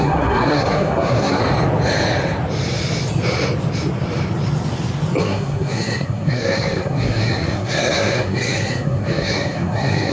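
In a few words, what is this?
breathing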